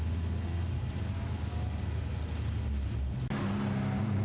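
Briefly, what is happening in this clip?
Audi race car's engine heard from inside the cabin at racing speed.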